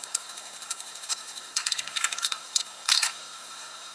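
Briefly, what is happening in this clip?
Light metallic clicks and clinks of hand-fitting parts on a small engine's flywheel hub as the flywheel is seated on the crankshaft and its nut is started by hand.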